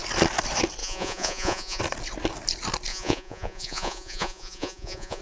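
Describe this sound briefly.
Ice bitten and chewed close to a microphone: a dense, irregular run of sharp, crackly crunches, including frost-coated ice chunks bitten off by hand.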